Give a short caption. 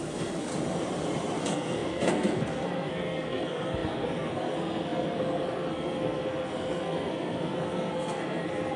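Taipei Metro train car running, heard from inside the car: a steady rumble with a steady motor tone.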